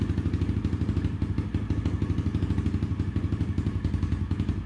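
Yamaha TT-R110 fitted with a 128 cc big-bore kit, its single-cylinder four-stroke engine idling steadily with an even, rapid putter.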